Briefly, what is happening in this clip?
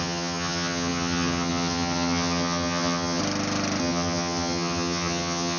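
Walk-behind push lawn mower's small gasoline engine running steadily at a constant speed.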